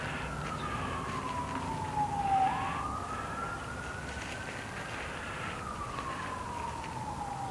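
Emergency vehicle siren in wail mode, one tone sliding slowly down in pitch, turning sharply upward about two and a half seconds in, rising, then falling slowly again.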